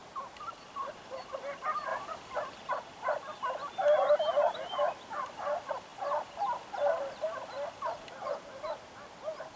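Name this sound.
hounds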